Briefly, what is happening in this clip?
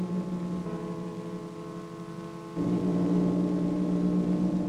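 Soundtrack drone.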